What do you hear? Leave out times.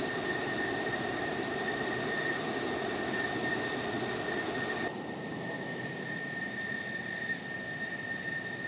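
F-16 Fighting Falcon jet engine running at idle during hot-pit refuelling: a steady rushing noise with a high whine over it. The level and tone shift abruptly several times as the shots change.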